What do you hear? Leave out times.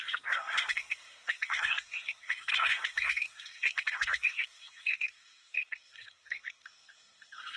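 Common quail calling: rapid runs of short, clipped notes.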